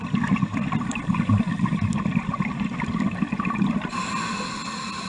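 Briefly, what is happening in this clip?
Scuba diver's regulator breathing, heard underwater.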